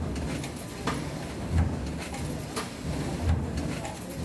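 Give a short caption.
Stamping press running with an in-die pin insertion system.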